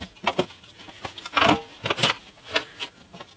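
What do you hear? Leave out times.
Scattered light clicks and taps of hand tools being picked up and handled at a wooden workbench.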